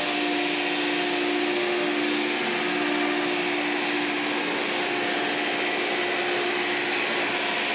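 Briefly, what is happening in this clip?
Thermwood 3-axis CNC router running, with its spindle and vacuum pump going: loud, steady machine noise with slightly shifting tones.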